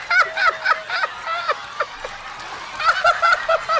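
A voice letting out rapid, high-pitched yelping shrieks, about five a second, in two runs with a pause of about a second and a half between them.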